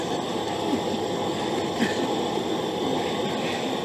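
Coleman camp stove burners hissing steadily under a lidded pot and a camp oven.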